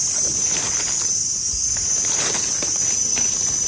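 Steady high-pitched insect chorus, with faint rustling and crackling of dry leaf litter as a hand works through it.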